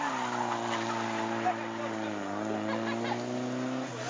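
Drift car's engine held high in the revs through a long sideways slide: a steady engine note that sags slightly about halfway and climbs back. The rear tyres skid underneath it.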